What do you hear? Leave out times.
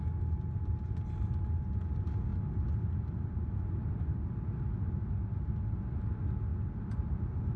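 Cabin sound of a Boeing 787-8 touching down.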